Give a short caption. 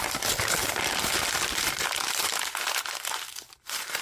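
Brown kraft paper-bag paper being crumpled and scrunched by hand: continuous crinkling and crackling, broken by a few brief pauses.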